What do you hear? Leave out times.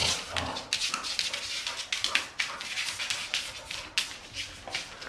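Two dogs, a Labrador retriever and an Old English Sheepdog, play-fighting with barks at intervals and claws clicking and scrabbling on a hard floor.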